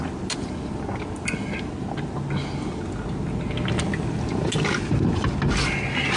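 Someone drinking from a drink can, with a few small clicks over a low steady hum. About four and a half seconds in there is a short cluster of louder knocks and rustling from handling.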